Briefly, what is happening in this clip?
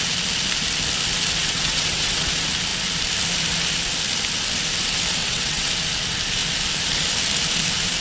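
Steady hiss of wind and engine noise from a flexwing microlight trike in flight.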